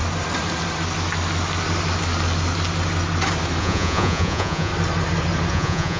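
1983 Buick Electra Estate wagon's 5.0-litre V8 idling steadily, a low even hum, with a few faint clicks over it.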